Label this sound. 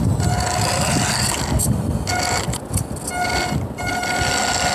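RC car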